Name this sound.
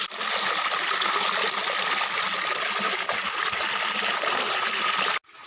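stream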